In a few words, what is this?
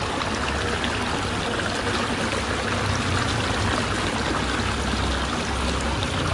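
stream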